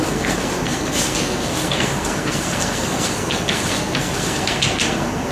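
Chalk on a blackboard as words are written: a string of faint short taps and scratches, with a few sharper ticks near the end.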